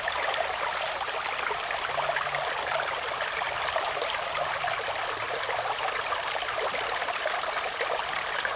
種瓜坑溪, 埔里鎮成功里, Taiwan - sound of the stream
The sound of the stream
Zoom H2n MS+XY +Spatial audio
Puli Township, Nantou County, Taiwan, 27 July 2016